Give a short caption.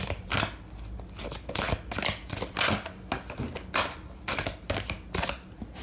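A deck of oracle cards being shuffled by hand.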